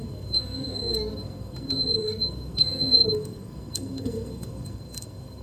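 Multimeter continuity tester beeping three times as its probes touch points on a laptop motherboard, each a steady high tone lasting about half a second. A beep marks a low-resistance path between the two probed points, as when checking for a short circuit. Light clicks of the probe tips on the board.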